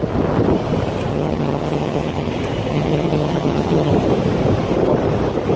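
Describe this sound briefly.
Wind buffeting the microphone on the open deck of a moving tour boat, with the rush of river water along the hull. It makes a loud, uneven rumble.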